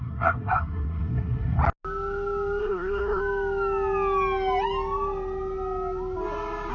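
A yellow Labrador retriever howling in a car, from about two seconds in, along with a passing emergency siren whose pitch slides down. Before that there are a few short sounds.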